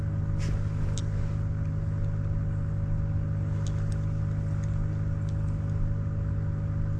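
A motor humming steadily at a constant pitch, with a few faint light clicks.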